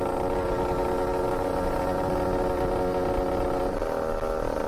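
Yamaha 125Z's two-stroke 125 cc single-cylinder engine running at steady revs under way, over a low rumble of wind and road noise, with a slight change in its note about four seconds in.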